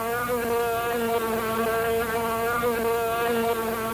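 Fly buzzing: a steady, pitched drone that wavers slightly in pitch.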